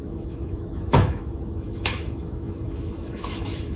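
Handling sounds as a disposable plastic glove is pulled off: a dull knock about a second in, a sharp click a second later, then faint rustling, over a steady low hum.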